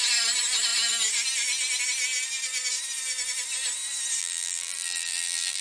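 Cordless 18V angle grinder running against steel bodywork, a high-pitched whine that wavers in pitch as the load changes, grinding off old paint and rust.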